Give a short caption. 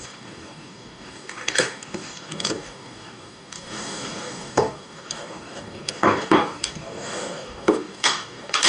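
Card stock being handled on a craft mat while a fold is creased with a bone folder: soft rubbing and paper rustle, with several short sharp taps and clicks.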